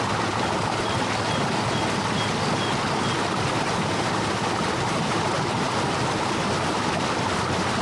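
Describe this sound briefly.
Steady rush of a river in flood, white water pouring over falls and rapids swollen by heavy spring rain.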